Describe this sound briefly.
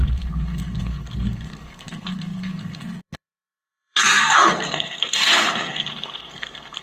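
A spatula stirring thin, simmering egg curry in an aluminium kadhai, the gravy sloshing and bubbling.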